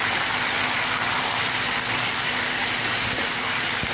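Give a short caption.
Chicken pieces and shredded ginger sizzling steadily in hot oil in a stainless steel pan, with a few sharp clicks of the stirring utensil against the pan.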